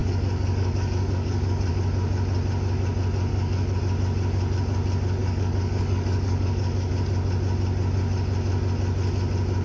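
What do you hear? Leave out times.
Alsthom diesel-electric locomotive 4226 idling while standing, a steady deep engine hum.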